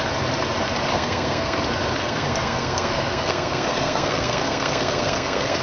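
Tomato and vegetable stew base frying in an enamelled cast-iron pot: a faint steady sizzle with a few small pops.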